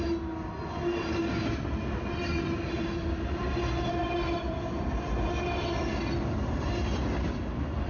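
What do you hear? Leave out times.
Union Pacific freight cars rolling past at close range with a steady, continuous noise. Over it, wheels squeal in a sustained tone and wheels clank over the rail joints at irregular intervals.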